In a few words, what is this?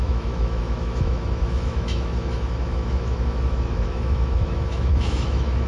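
airplane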